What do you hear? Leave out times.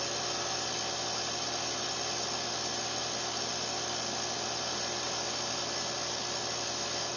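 Refrigeration vacuum pump (a 7 CFM unit) running steadily while it pulls a vacuum on a refrigerator compressor.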